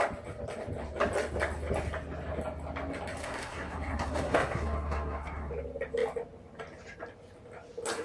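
Cat toys being handled on a carpeted floor: rustling with light plastic clicks and knocks, and a small clatter near the end as a plastic ball-track tower toy is set down.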